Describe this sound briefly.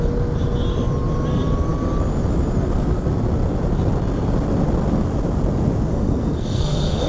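Sportbike on the move, with heavy wind rush over the microphone and the engine note gliding up and down beneath it through the gears.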